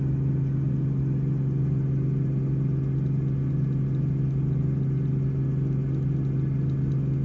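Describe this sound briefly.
Robinson R44 Raven II helicopter in flight, heard from inside the cabin.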